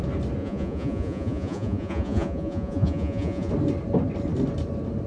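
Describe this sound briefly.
Tram running, heard from inside the passenger car.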